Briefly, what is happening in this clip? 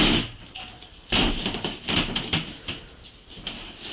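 Two hard hand strikes on a freestanding rubber-skinned training dummy.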